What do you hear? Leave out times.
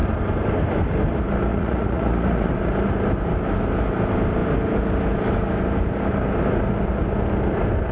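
TVS Apache RR 310 motorcycle's single-cylinder engine running at a steady cruise while being ridden, under a constant dense rush of noise. The engine's hum dips and returns a few times as the revs change a little.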